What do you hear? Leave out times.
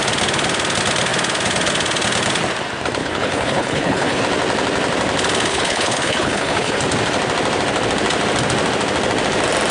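Many machine guns firing at once from a firing line.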